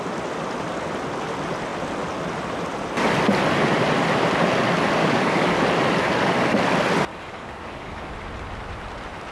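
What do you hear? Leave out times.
Shallow creek running over stones between icy, snow-covered banks: a steady rush of water that jumps abruptly louder or softer a few times. A few sharp clicks are heard.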